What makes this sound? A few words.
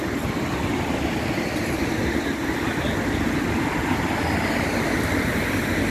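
street traffic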